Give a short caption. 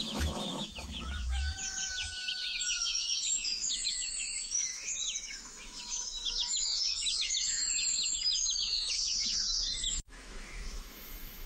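Free-range chickens calling amid a dense chorus of short, high chirps and twitters from birds.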